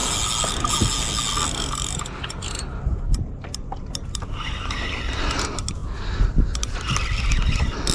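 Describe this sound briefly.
Fishing reel working under load as a large catfish pulls on the bent rod.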